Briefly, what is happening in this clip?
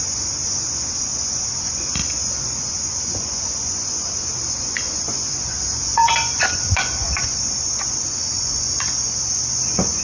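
Metal parts of a dismantled single-cylinder motorcycle engine clinking and knocking as they are handled and set down, with a few sharp clinks standing out.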